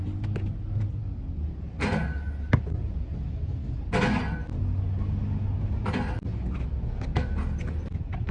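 A basketball bouncing on a concrete court and sneakers scuffing and stepping during one-on-one play, as sharp knocks throughout. Four short rushing noises and a low steady rumble run underneath.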